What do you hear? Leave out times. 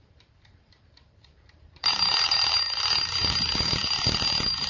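Antique Ansonia brass alarm clock ticking steadily.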